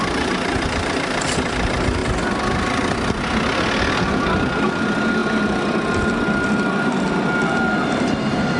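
Steady street traffic: a car engine running close by at low speed while a tram approaches along its track, with a faint steady whine for several seconds in the middle.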